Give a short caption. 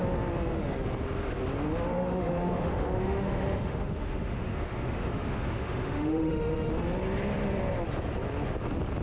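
Can-Am Maverick X3's turbocharged three-cylinder engine heard from the cockpit at racing pace, its revs climbing and dropping again and again as the driver accelerates and lifts through the turns of a dirt track. A steady rush of wind and dirt noise runs underneath.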